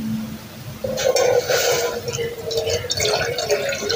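Milk being poured from a bowl into an empty metal saucepan, a splashing, trickling pour that starts about a second in.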